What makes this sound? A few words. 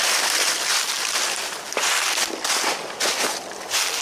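footsteps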